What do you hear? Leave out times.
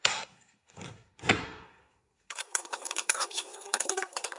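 Parquet laying: sharp hammer knocks on oak parquet strips.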